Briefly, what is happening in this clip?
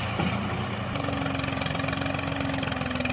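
Tractor engine running steadily.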